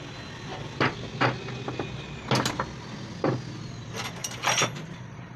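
A series of irregular sharp knocks, about eight of them, over a steady low background noise.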